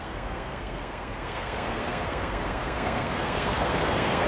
上楓港, 縱貫公路 Fangshan Township - Early morning at the seaside
On the coast, Sound of the waves, Traffic sound, Early morning at the seaside
Zoom H2n MS+XY